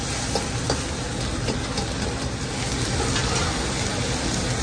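Gas wok burner running steadily with a low rumble under a wok of bok choy and yong tau foo sizzling and bubbling in a little broth. A few faint clicks come through in the first two seconds.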